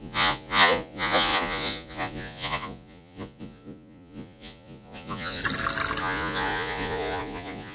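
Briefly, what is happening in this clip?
Yixing clay teapot handled with a quick series of sharp clinks and taps.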